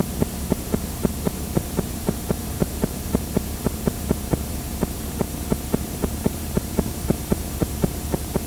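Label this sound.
tape noise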